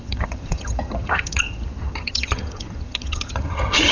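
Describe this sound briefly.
Close-miked chewing of squid ink pasta with shrimp and cherry tomatoes.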